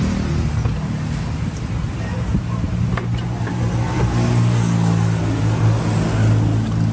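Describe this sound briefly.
Road traffic: motor vehicle engines running steadily at the roadside, with their pitch shifting now and then as vehicles idle and move, and voices in the background.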